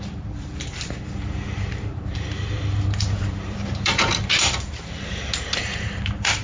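Metal sockets clicking and clacking as they are pulled off a socket rail and snapped onto a cordless impact driver, a cluster of clicks about halfway through and a sharp click later on, over a steady low hum.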